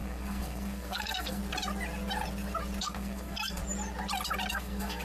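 Red plastic litter scoop scraping and sifting through cat litter in a plastic litter box, in short irregular scratchy bursts with a grainy rattle as the litter shakes through the scoop's slots, over a steady low hum.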